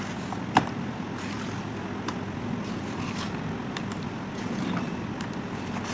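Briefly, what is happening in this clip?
Thick wet paste of Holi colour powder and sand being squeezed and scraped by hand in a metal tray.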